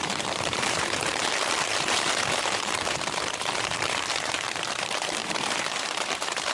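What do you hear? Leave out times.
Rain falling on a tent's fabric, heard from inside the tent.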